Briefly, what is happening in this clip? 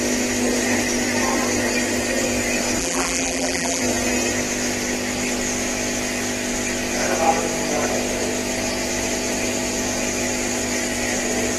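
A steady electrical or mechanical hum.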